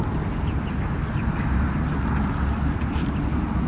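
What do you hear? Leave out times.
Steady low rumble of wind buffeting the microphone in an open field, with a few faint ticks.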